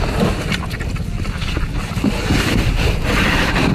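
Wet cast net and mullet being handled as the fish are taken out of the net: rustling with several short, soft knocks.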